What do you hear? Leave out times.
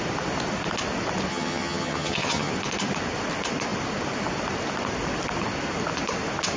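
Irregular light clicks and taps, some single and some in quick little clusters, over a faint steady hiss.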